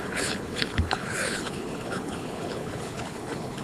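A person eating from a bowl with chopsticks: two short noisy slurps as food is shovelled into the mouth from the bowl's rim, with a soft bump about a second in, then chewing with a few light chopstick clicks. The food is soft braised pork belly with preserved mustard greens (meigan cai kou rou).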